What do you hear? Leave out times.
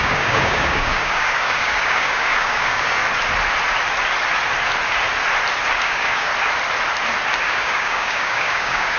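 Audience applauding steadily, the many claps merging into an even wash.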